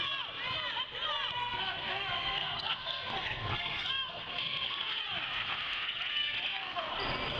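Basketball shoes squeaking on a hardwood gym floor, many short high squeals overlapping, with the ball bouncing and players' running footfalls thudding underneath.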